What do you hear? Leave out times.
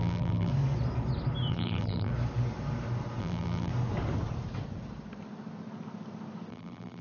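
Maruti Suzuki Swift hatchback driving in and pulling up.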